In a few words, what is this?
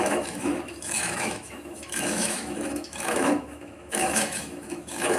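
stirring spoon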